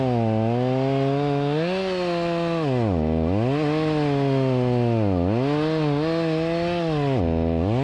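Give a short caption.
Stihl two-stroke chainsaw cutting into the trunk of a dead spruce at high revs, its pitch sagging and recovering as the chain bites into the wood.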